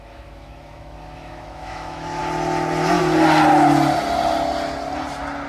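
A motor vehicle passing by: a steady engine note grows louder to a peak around the middle, then dips slightly in pitch and fades away.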